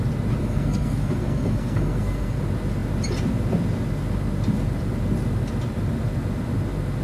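Soundtrack of a TV drama episode playing back: a steady, low rumbling drone with a few faint clicks, and no dialogue.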